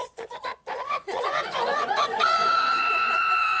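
A woman's vocal trumpet impression: some sputtering and giggling, then a single high, squeaky note held steady for about a second and a half. It is a poor imitation of a trumpet.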